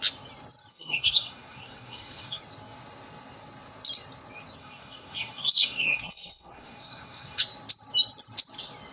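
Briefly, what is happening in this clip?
Hill blue flycatcher (tledekan gunung) singing.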